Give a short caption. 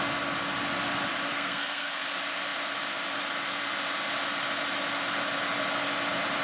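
CLAAS Lexion combine harvester and Challenger MT755C tracked tractor running side by side at work in wheat, the combine unloading grain into a Kinze 1100 grain cart on the go: a steady, loud machinery drone with a steady whine through it that swells and eases slightly.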